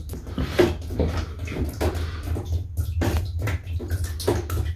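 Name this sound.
dripping water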